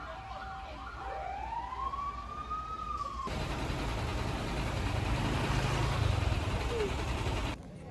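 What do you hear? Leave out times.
Fire engine sirens.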